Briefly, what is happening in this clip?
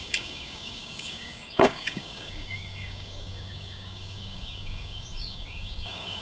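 Kitchen knife cutting an onion on a wooden cutting board.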